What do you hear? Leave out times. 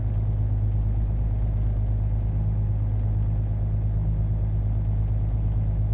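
Inland cargo barge's diesel engine running steadily, a low drone.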